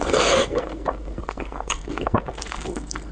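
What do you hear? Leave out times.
Close-miked eating sounds. Chewing and biting on meat pulled from a skewer.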